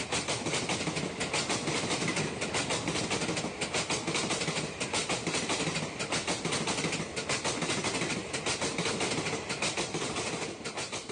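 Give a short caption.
Express train passing close by at speed behind a WDP4D diesel locomotive.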